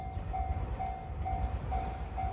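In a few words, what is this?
level crossing alarm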